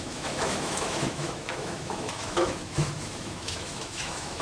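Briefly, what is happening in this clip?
Hands rummaging through a cardboard shipping box filled with foam packing peanuts and shredded kraft paper.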